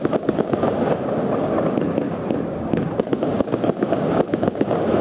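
Firework cake (Thunder Kingdom Big Mc Thunder) firing: a rapid, irregular string of sharp bangs and crackles over a continuous din of smaller reports.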